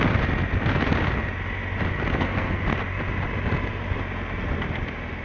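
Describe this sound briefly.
Motorcycle engine running on the move, with wind noise buffeting the microphone.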